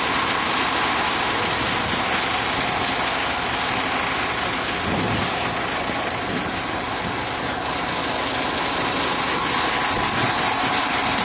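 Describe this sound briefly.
A vehicle's engine running steadily with road noise, heard from inside the vehicle, with a few low thuds.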